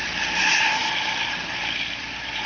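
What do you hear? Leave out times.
Primajasa intercity coach passing close by.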